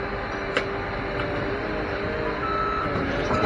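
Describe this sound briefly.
Wheel loader's diesel engine running and revving up and down as it works its grapple.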